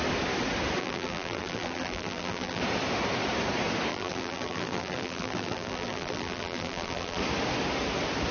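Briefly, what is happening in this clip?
Steady rushing of ocean surf.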